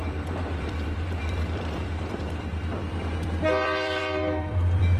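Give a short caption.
Diesel freight locomotive's multi-chime air horn sounding for a grade crossing as the train approaches: two long blasts, two short ones.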